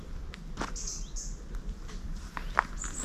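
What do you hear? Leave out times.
Small woodland birds chirping and singing in repeated short, high trills and whistles, with soft footsteps on a path underneath.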